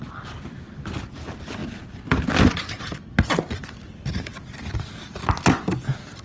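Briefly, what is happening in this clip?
Thin cardboard of a cereal box being ripped apart: several sharp cracks and snaps spread unevenly through, with quieter rustling and scraping of the torn pieces between.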